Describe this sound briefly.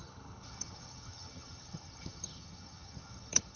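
A few small plastic clicks as a small screwdriver tip works at the locking tab of a removed center-console flood-light housing.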